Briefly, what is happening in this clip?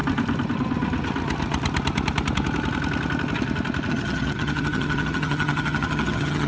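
Single-cylinder diesel engines of Kubota two-wheel walking tractors running steadily while pulling loaded trailers, a continuous even chugging.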